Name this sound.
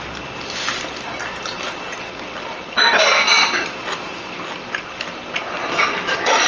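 dishes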